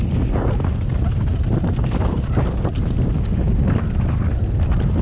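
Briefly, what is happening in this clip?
Wind buffeting the microphone of a helmet-mounted camera on a fast mountain bike descent, with the tyres crunching over loose dirt and rocks and the bike rattling with irregular knocks.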